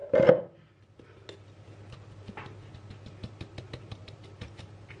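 Hand tapping the side of a stainless-steel mesh sieve to sift flour into a bowl: a run of light, quick taps, several a second. A brief louder clunk comes right at the start.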